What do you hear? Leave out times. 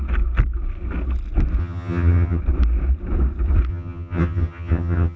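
Wind buffeting the microphone of a board-mounted camera as a kiteboard surfboard rides through breaking surf, with water spray and splashes striking the camera in frequent sharp ticks.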